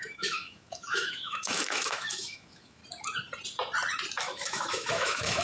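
House crows feeding from a plastic bowl: a scatter of sharp beak taps and clicks with short rustling bursts, busiest about one and a half seconds in and again near the end.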